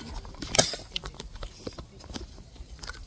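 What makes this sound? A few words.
mount handling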